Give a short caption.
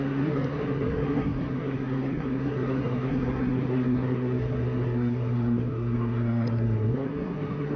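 Engine and exhaust of a 2000 Mazda Miata with an Enthuza XR axle-back (a Magnaflow straight-through muffler, and a straight pipe in place of the resonator), heard from inside the cabin.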